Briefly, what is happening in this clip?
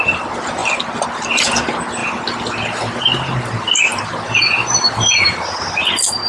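Wild birds chirping and singing in quick runs of high notes, over irregular crunches of footsteps on a river-rock gravel path; the crunches are the loudest sounds.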